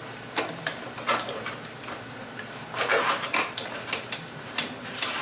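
Scattered plastic clicks and knocks as a power cord's connector is worked into the power socket of a Canon Pixma MG7120 printer. The loudest cluster of knocks comes about halfway through.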